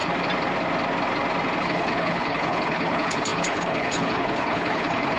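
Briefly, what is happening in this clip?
Valtra N123 tractor's diesel engine idling.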